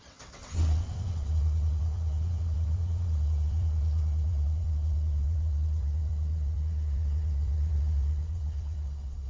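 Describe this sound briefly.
1965 Chevy C10 pickup engine cold-started through a new pair of mufflers.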